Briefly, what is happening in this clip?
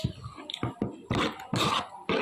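Close-up eating sounds.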